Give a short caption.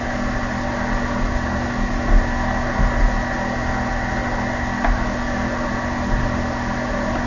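Steady background hum and hiss.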